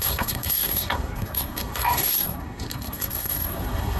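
Heavy steel tow safety chain clinking and rattling as it is fed under the bus, with a string of sharp clinks in the first second and a longer, louder rattle about two seconds in.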